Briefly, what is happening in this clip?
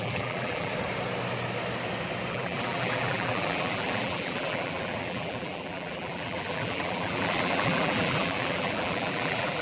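Surf washing onto the beach, swelling into louder breaking waves several times, with wind on the microphone. The low hum of a fishing boat's engine runs faintly underneath.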